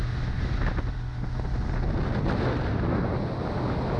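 Small fishing boat's outboard motor running steadily at speed, a constant low hum under loud wind noise on the microphone and rushing water from the wake.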